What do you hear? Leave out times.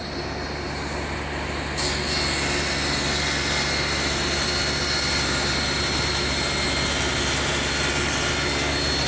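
Table saw running, its blade cutting along a board stood on end for a tenon cheek cut.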